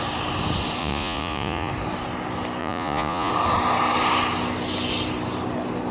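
Model jet's Black Mamba microturbine whining as the RC Mirage F1 comes in low to land. The high whine rises in pitch and grows louder as the jet passes closest, about three and a half to four and a half seconds in, then drops in pitch.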